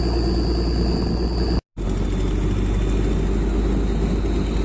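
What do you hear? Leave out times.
Motorboat engine running steadily at speed, with a high steady whine over its hum.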